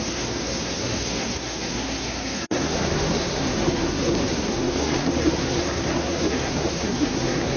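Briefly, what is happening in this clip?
Multicrop thresher running steadily under load while threshing mung beans, a loud continuous mechanical drone.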